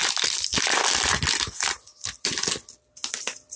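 Foil wrapper of a baseball card pack crinkling and tearing as it is opened, dense for about two seconds, then fainter scattered rustles and clicks as the cards are handled.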